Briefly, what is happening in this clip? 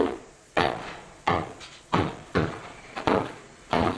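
Calcite stones being crushed for pottery temper, struck in a wooden trough with a hand hammer.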